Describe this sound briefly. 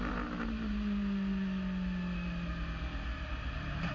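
Aprilia RSV4 V4 motorcycle engine driving a Wolf GB08 Thunder race prototype, heard onboard at speed. The revs fall away as the car slows.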